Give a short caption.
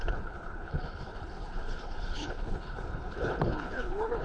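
Small waves sloshing against a plastic kayak hull with light wind on the microphone, a steady low wash of sound.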